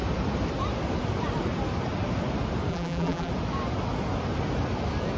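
Niagara Falls' water falling, a loud, steady, unbroken rush of noise.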